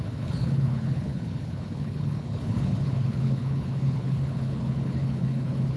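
Heavy diesel engine running at a steady idle, a low even drone.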